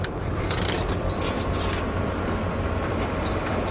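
Steady low mechanical hum, with a few light clicks about half a second in and several brief high chirps.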